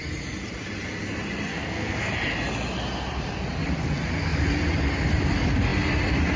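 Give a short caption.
City street traffic noise.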